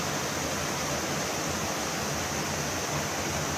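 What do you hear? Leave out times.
Mountain creek cascading over boulders: a steady, even rush of water.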